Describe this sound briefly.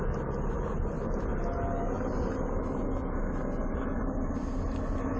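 Police car idling: a steady low rumble with a constant hum, heard from inside the car's cabin.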